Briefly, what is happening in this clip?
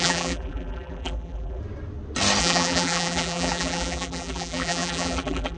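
High-voltage fractal-burning electrodes sizzling and crackling as current arcs and burns through a wetted English cedar board.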